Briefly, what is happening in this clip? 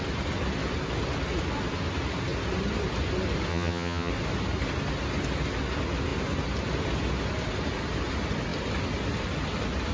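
Heavy rain falling in a steady downpour, an even hiss that holds unchanged throughout.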